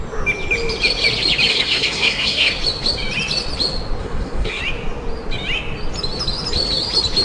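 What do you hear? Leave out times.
Birds chirping and singing in quick trills and short whistled notes.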